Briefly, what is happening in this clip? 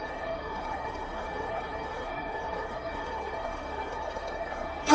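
Truck engine idling steadily.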